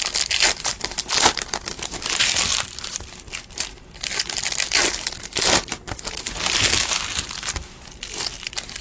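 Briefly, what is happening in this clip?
Foil wrapper of a trading card pack crinkling and tearing as it is handled and ripped open.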